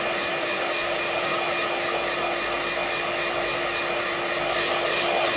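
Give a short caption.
iTeraCare handheld terahertz wand running, its built-in fan whirring steadily with a constant hum.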